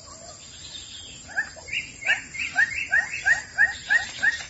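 An animal calling a series of about nine short, rising yelps, roughly three a second, starting a little under one and a half seconds in.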